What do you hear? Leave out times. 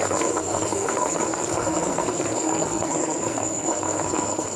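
Chicken curry at a rolling boil in a clay pot: steady, dense bubbling and popping.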